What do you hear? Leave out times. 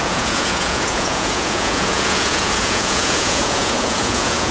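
Tank cars of a freight train rolling past, their steel wheels on the rails making a steady, even rushing noise.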